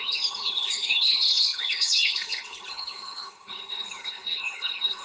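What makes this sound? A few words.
bird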